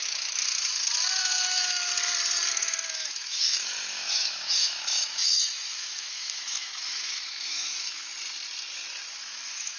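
Dirt bike engine running hard close by, a fast pulsing exhaust note whose pitch sags slightly as the bike passes and pulls away. From about three seconds in come a few short, sharp bursts of sound, then a quieter stretch with engines further off.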